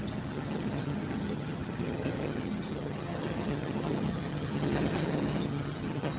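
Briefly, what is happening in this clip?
Double-stack intermodal container well cars of a freight train rolling past at close range: a continuous rumble and clatter of steel wheels on rail, swelling louder a few times.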